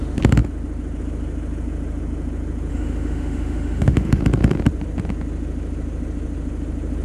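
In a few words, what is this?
truck engine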